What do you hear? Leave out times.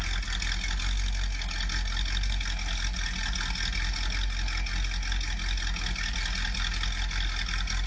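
A 1978 Dodge truck's 440 big-block V8, running on a freshly rebuilt Thermoquad four-barrel carburetor, is revved briefly a couple of times.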